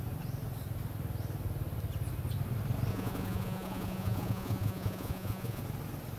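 A motor vehicle's engine, a low rumble that swells to its loudest about two and a half to three and a half seconds in and then eases off, as of a vehicle passing by.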